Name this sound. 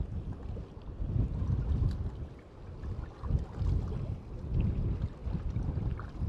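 wind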